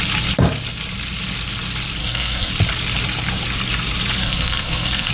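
Hot frying oil sizzling steadily in a pan on the stove, with one sharp knock about half a second in and a couple of faint ticks later.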